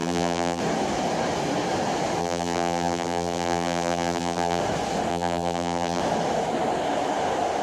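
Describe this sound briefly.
Moscow metro train of type 81-765/766/767 "Moskva" running between stations, heard from inside the passenger car: a steady, loud rumble of wheels on rail and running gear with no breaks.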